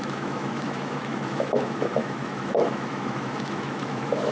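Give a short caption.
A hand mixing flour and salted water into a sticky dough in a glass bowl: irregular short wet squishes, one at a time, over a steady faint hiss.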